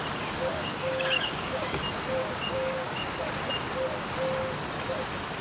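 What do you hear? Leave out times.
Outdoor ambience with several birds calling over a steady hiss.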